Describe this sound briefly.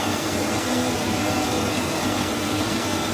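The motor and pump of a hydraulic press run with a steady hum, and steel die rings knock and clink as they are stacked by hand.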